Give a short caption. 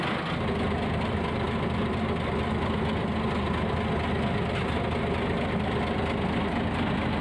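Heavy diesel engine running steadily at idle.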